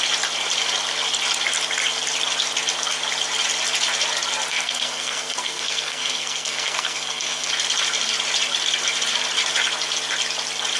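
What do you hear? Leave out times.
Red fox eating wet meat close to the microphone.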